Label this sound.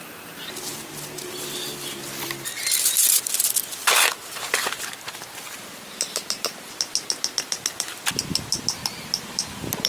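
knocking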